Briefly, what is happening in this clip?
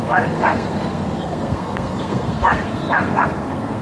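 A Chihuahua puppy yapping.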